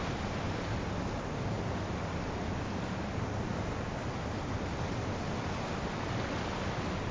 Lithuania, Anyksciai, at the dam
at the dam in river Sventoji